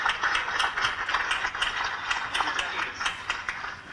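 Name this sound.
applause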